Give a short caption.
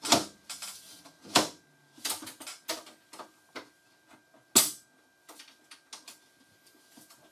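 Aluminium side panel of a Mac Pro tower being fitted back onto the case: a run of sharp metal knocks, scrapes and clicks as it is set in place and pressed shut.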